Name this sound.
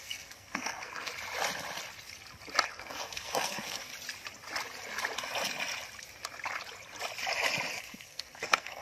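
water splashing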